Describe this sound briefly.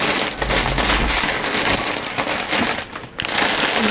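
Christmas gift-wrapping paper crinkling and rustling as presents are unwrapped and handled.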